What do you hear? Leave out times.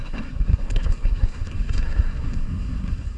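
Mountain bike riding down a rocky forest trail: wind rumbling on the camera microphone and the rolling, rattling noise of the bike, broken by a few sharp knocks as the wheels hit rocks and roots.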